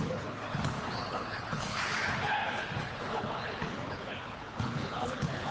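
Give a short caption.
Indoor volleyball rally: repeated sharp smacks of the ball being struck and hitting the floor, among players' indistinct shouts and chatter, echoing in a large gym.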